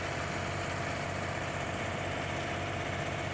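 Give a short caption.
The boat's engine running steadily while under way, heard from on board as an even drone.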